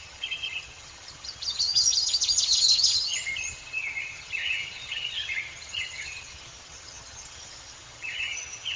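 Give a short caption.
Forest birdsong: several birds singing in short chirping phrases.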